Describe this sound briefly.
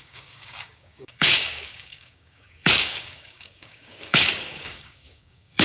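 Dry branches chopped with a hatchet and snapped by hand.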